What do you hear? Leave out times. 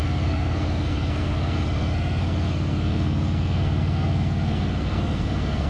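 Harley-Davidson Fat Boy Lo's air-cooled V-twin engine running steadily.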